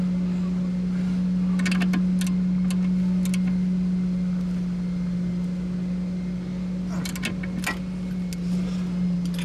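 Clusters of sharp metallic clicks from a socket ratchet and wrench working a nut at the upper control arm of a front suspension, about one and a half, three and a half and seven seconds in. A steady low hum runs underneath.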